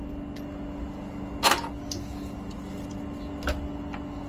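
Sharp clicks and knocks of small metal chainsaw parts and hand tools handled on a workbench, the loudest about one and a half seconds in and another about three and a half seconds in, over a steady low hum.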